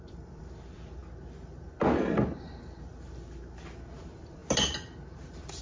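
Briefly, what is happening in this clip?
A ceramic bowl and fork knocking on a hard kitchen surface.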